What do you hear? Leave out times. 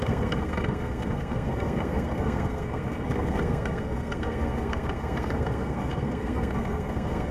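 Light aircraft's piston engine running steadily at low power, its propeller turning slowly, as the plane rolls out and taxis after landing.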